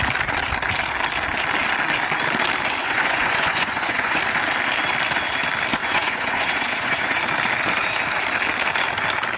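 Plastic wheels of a toy double-decker bus rolling along a rough concrete wall under a pushing hand: a steady rolling noise with a few small clicks.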